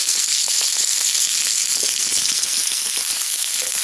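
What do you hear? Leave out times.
Frog legs sizzling in fat on a hot griddle plate over a wood fire: a steady frying hiss with small pops and crackles.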